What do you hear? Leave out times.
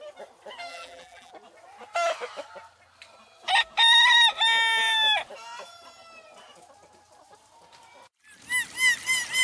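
A rooster clucking.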